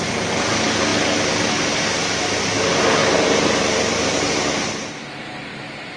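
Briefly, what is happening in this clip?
Helicopter flying overhead.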